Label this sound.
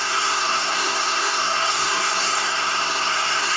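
scroll saw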